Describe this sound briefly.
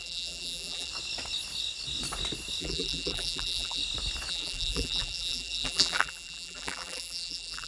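A chorus of night insects, crickets among them, chirping in steady pulsing trills.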